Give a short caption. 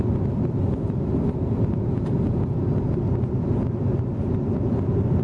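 Steady cabin noise of a jet airliner in flight: a deep, even rush of airflow and engines heard from inside the cabin, unchanging throughout.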